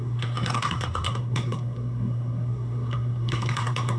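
Computer keyboard typing: a quick run of keystrokes about half a second in, a lone keystroke a little later, then another run of keystrokes near the end.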